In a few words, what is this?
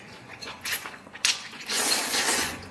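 slurping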